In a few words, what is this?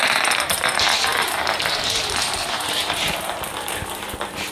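ball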